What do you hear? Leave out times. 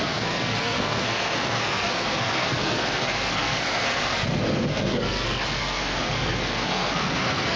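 Heavy thunderstorm rain pouring steadily.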